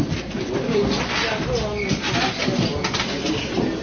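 Indistinct background voices of other people in a shop, with low sliding pitched sounds and a few light clicks.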